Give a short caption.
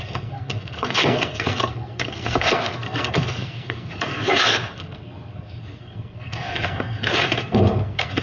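Large kitchen knife slicing through the crisp breaded crust of a deep-fried pork cutlet (tonkatsu) on a bamboo cutting board: loud clusters of crunching, crackling cuts with short pauses between them.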